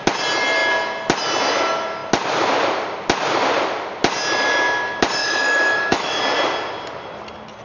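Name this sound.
pistol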